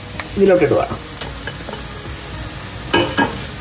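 Red chilli powder and coriander powder tipped into hot oil with onions, garlic and curry leaves in a pot and stirred with a spatula, the masala sizzling steadily. There is a single sharp click of the spatula on the pot about one and a half seconds in.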